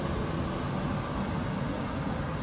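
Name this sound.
engine noise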